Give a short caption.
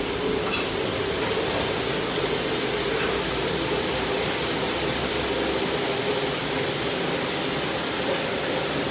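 Steady hiss of gas wok burners under a simmering stew.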